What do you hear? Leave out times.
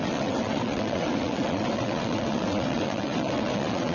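Fast mountain river rushing over boulders and rapids: a steady, loud rush of water.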